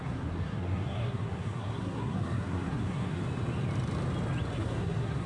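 Steady city street traffic noise: the low hum of passing vehicle engines and tyres, with a few faint short high-pitched tones over it.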